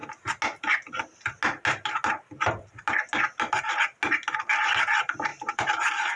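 Metal spoon stirring thick chili-paste seasoning in a small ceramic bowl: quick, irregular scrapes and clinks of the spoon against the bowl, several a second, with a stretch of steadier scraping about four and a half seconds in.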